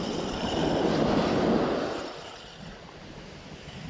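A wave washing up the sand around the feet, a rushing surge that swells for about a second and a half and then falls away to quieter surf.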